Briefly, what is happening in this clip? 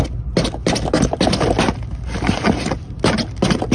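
A Buck 110 folding knife's drop-point steel blade cutting into a cardboard box, a series of scraping, tearing strokes through the cardboard.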